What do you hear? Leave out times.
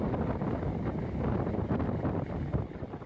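A passenger train running along the line, with a tone that falls in pitch.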